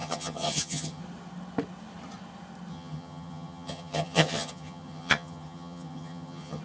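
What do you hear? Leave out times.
Kitchen knife chopping green pepper and ginger on a chopping board: irregular sharp taps of the blade on the board, with some scraping and clinks as the chopped pieces are pushed onto a plate. A faint steady hum runs underneath.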